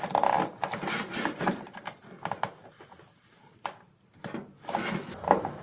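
Nylon zip tie being pulled tight around a braided stainless supply line, its ratchet giving a run of small plastic clicks, with handling rattles of the hose against the fridge's metal back; the clicks thin out midway and pick up again near the end.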